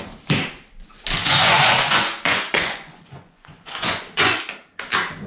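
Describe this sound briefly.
Clear packing tape pulled off a hand-held roll in several long, loud pulls and pressed onto a cardboard box, with hands rubbing over the cardboard and short knocks of the box between pulls.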